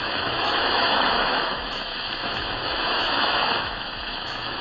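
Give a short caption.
Chicken, green pepper and onion sizzling in a wok while being stirred with a metal spatula and tongs, with a few sharp clicks of metal on the pan.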